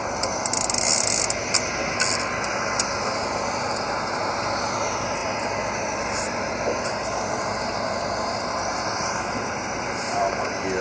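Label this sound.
fishing reel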